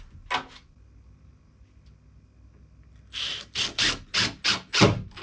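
A run of about eight sharp knocks, roughly three a second, starting a little past halfway and loudest near the end, from casters being fitted to the underside of a drawer.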